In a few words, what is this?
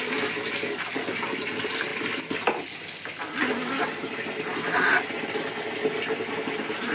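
water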